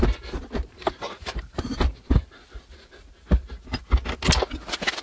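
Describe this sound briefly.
Irregular knocks and clunks of a steel belt grinder and its electric motor being lifted, turned over and set down on a workbench, with some scraping of metal parts.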